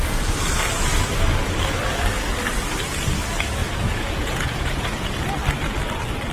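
Steady rain falling on a city street, an even hiss over a low rumble, with scattered small ticks of drops.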